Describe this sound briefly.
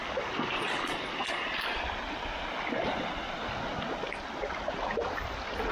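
Small waves lapping and washing up a flat sandy shore, with scattered light splashes and crackles of water on the sand.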